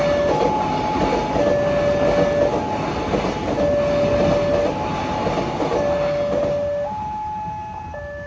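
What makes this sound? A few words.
crossing alarm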